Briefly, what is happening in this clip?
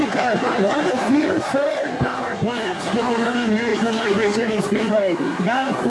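Several IMCA Modified dirt-track race cars' V8 engines running hard around the oval, their pitch rising and falling over and over as the cars accelerate, lift for the corners and pass by.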